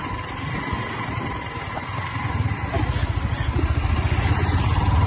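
Yamaha R15's single-cylinder engine running under way, with wind and road noise on wet tarmac; the engine gets louder about halfway through as the bike pulls harder.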